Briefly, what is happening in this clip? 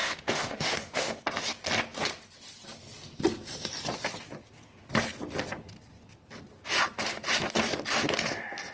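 Sheets of paper rustling and rubbing, handled close to the microphone, in irregular scraping strokes.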